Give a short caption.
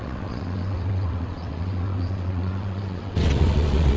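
Outdoor city ambience: a steady low rumble of road traffic.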